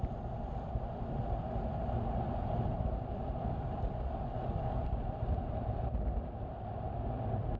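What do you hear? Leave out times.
Wind buffeting the microphone of a camera on a moving bicycle: a loud, steady rumble with no distinct events.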